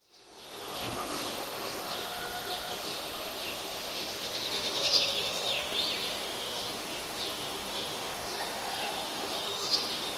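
Outdoor ambience that fades in about half a second in: a steady background hiss with many birds chirping, short quick calls repeating throughout.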